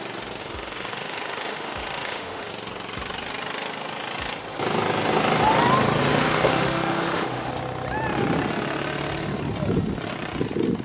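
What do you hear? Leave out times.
Small engine of a mini Beetle replica car running as it drives along, with wind on the microphone.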